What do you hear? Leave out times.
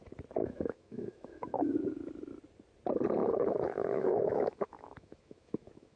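A stomach growling in a series of separate rumbles.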